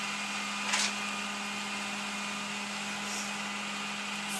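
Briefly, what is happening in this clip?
Flatbed tow truck's engine running with a steady, pitched hum.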